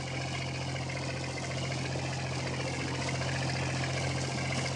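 A boat engine running steadily: a low drone with a fainter higher whine that wavers slowly up and down.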